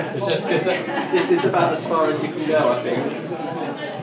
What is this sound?
Soundscapes > Indoors
genteel pub restaurant chatter, happy, peaceful, lively conversation
Country pub atmos, south east England, 9pm. People laughing and chatting, occasional sounds of plates and cutlery, good natured walla
happy, clinking, pub, England, lively, people, restaurant, drink, chat, laughter